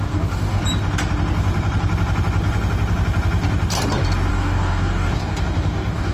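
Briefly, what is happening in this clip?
Diesel engine of a John Deere backhoe loader running steadily under hydraulic load as its backhoe boom and bucket lever the machine up, with several sharp metallic clanks along the way.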